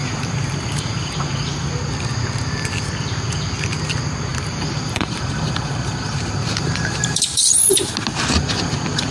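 A macaque gives a brief shrill squeal about seven seconds in, the loudest sound here. Over a steady high-pitched background whine, with a few sharp clicks: one about four and a half seconds in and more near the end.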